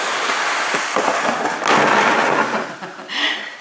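Two sharp knocks, the first about a second in and the louder one just under two seconds in, over a faint steady hiss.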